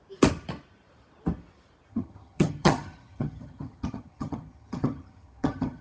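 Large clear inflatable ball being slapped by hand, kicked and bounced: about a dozen sharp slaps and thumps at uneven intervals, some in quick pairs, the loudest about half a second in and near three seconds in.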